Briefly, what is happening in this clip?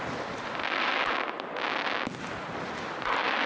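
Aerial fireworks shells bursting in a steady barrage.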